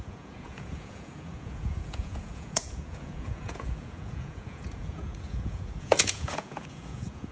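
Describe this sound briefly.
Scissors snipping through a thin cardboard box, with scattered sharp snips and crackles over low handling rumble.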